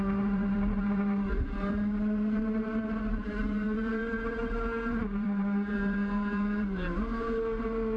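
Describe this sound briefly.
Engine of a 50cc race motorcycle heard from on board. It runs hard at high revs with a steady, high-pitched note, which dips briefly and recovers several times.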